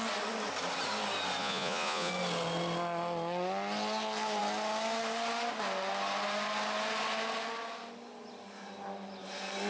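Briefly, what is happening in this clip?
Peugeot 106 hill-climb race car's four-cylinder engine revving hard as the car climbs, its pitch rising through each gear and dropping at the shifts.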